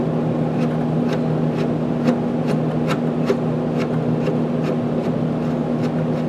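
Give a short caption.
Steady low machine hum, with scattered sharp clicks and clinks of tools and small metal parts being handled.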